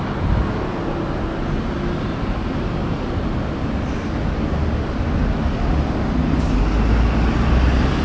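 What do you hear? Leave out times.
Street traffic: a steady wash of vehicles and road noise.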